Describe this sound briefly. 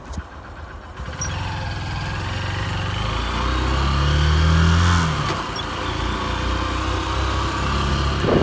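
Motorcycle engine running as the bike pulls away and rides along.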